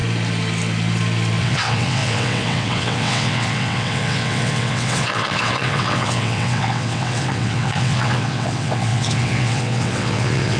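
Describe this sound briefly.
Steady low hum under scattered short crackles and clicks of straw bedding shifting as young puppies crawl over it.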